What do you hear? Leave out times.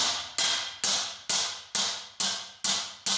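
Hand hammer striking the bottom of a carbon steel wok held over a metal dome form. A few scattered knocks of the wok against the form come first.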